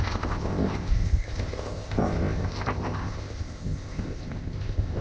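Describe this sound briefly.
Wind rushing over the microphone as a mountain bike descends a dirt trail at speed, with tyre noise on the dirt and frequent knocks and rattles from the bike over bumps.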